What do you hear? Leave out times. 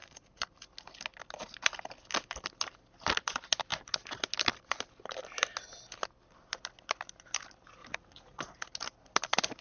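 A foil trading-card pack being torn open, its wrapper crinkling and crackling as the hands work it.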